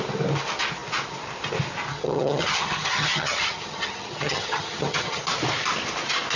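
Border Terrier adult and puppy play-fighting on a tiled floor: claws clicking and scrabbling on the tiles, with short vocal sounds from the dogs that are loudest about two seconds in.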